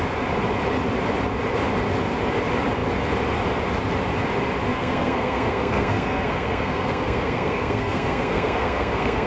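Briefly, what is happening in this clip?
Steady running noise of a 223-series electric train in motion, heard from on board: an even rumble of wheels on rail with no change in speed.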